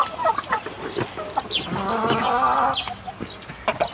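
A flock of domestic chickens clucking, with many short calls scattered throughout and one longer drawn-out call from about two seconds in to about three.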